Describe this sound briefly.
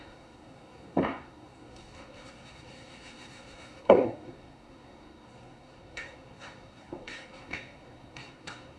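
Hands working flour in a plastic mixing bowl on a countertop: a few sharp knocks.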